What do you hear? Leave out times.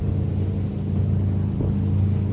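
Powerboat engine running at a steady high speed, a constant drone, with wind rushing over the microphone and the hiss of the wake.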